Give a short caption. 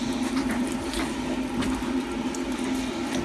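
Kitchen knife cutting raw pork on a wooden cutting board: soft squishy cuts through the meat and scattered taps of the blade on the board.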